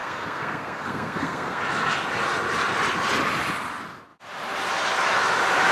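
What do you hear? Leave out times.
Airbus A319 airliner's jet engines running after landing, a steady jet whine and rush as it rolls out and taxis.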